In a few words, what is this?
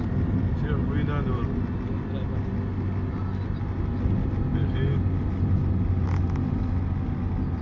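car interior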